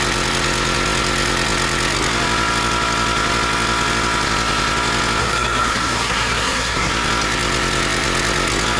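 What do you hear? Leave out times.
Small gas engine of a County Line 32-ton hydraulic log splitter running steadily, its note shifting several times as the ram pushes logs through the splitting wedge under load.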